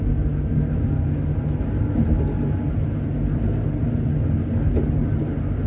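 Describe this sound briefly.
Electric tram running along street track: a steady rumble of wheels and running gear.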